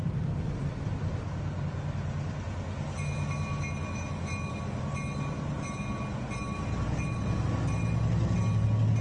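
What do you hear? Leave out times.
HO scale model diesel locomotives running with a freight train, a steady low rumble.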